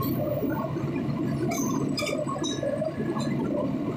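Large metal-turning lathe running, a low steady rumble with a few light metallic clinks, the sharpest near the end.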